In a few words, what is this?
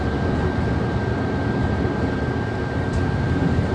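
bus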